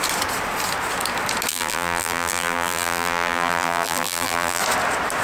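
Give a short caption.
Paper chopstick wrapper crinkling and tearing as it is opened and the chopsticks are pulled out: many small, irregular sharp crackles over a steady background hiss.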